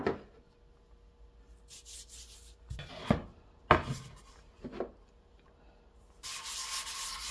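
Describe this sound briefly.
A gloved hand rubbing flour over rolled-out croissant dough.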